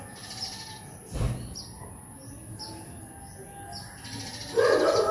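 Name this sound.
dog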